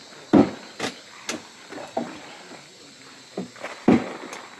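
Sharp, irregular knocks of a tool striking wooden poles, about five strikes with the loudest near the end, as a pole frame is being built. A faint steady insect drone runs underneath.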